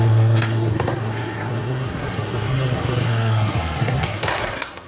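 A low steady engine drone, which stops abruptly near the end, mixed with sharp clicks and crinkles of a plastic clamshell takeaway box and aluminium foil being handled; the clicks come twice about half a second in and in a cluster just before the drone stops.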